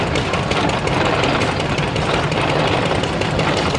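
Small antique hit-and-miss gas engines running, a fast, uneven clatter of exhaust pops and mechanical clicking over a low rumble.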